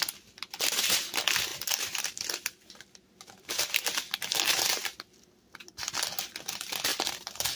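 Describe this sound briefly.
Strips of small plastic bags of diamond painting resin drills crinkling as they are handled, in irregular bursts with short pauses between.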